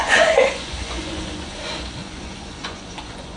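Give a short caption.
Peppers and onions sizzling in butter in a frying pan as they are stirred, with a few light clicks of the utensil against the pan.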